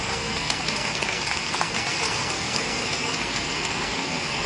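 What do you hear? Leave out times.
JCB 3DX backhoe loader's diesel engine running steadily, its pitch drifting up and down as the machine works its loader bucket and moves.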